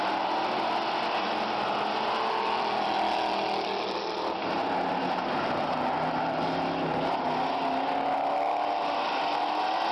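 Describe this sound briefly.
Engines of several demolition-derby trucks racing around an oval track, their pitch overlapping and rising and falling as they accelerate and lift off.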